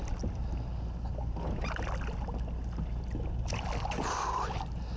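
A hooked false albacore splashing at the side of a small inflatable boat as it is grabbed by the tail and landed, with the loudest splash about four seconds in, over a steady low hum.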